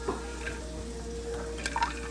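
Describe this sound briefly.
Ice cubes clinking against a glass mason jar as iced coffee is stirred: a few single clinks.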